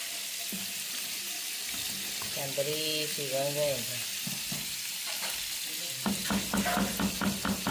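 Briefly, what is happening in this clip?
Red curry gravy bubbling and sizzling in an aluminium pot with a steady hiss, stirred with a wooden spatula.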